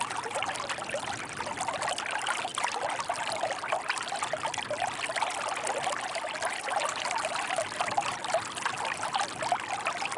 La Tranche-sur-Mer, France - Channel on the beach
During low tide, crossing a "baïne" river. The "baïne" (said in french like baheen) is a geographical phenomenon unique to the Aquitaine coast of France. It takes the form of a small pool of water, parallel to the beach, directly connected to the sea. When the tide is receding, they cause a very strong current out to sea, the ground is quicksand. It's strongly dangerous. I crossed it because of residents said me I could because of the hour (very low tide), but I wouldn't do it alone.
23 May 2018